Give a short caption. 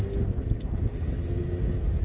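Small 50cc motorbike engine running while riding, with road and wind rumble.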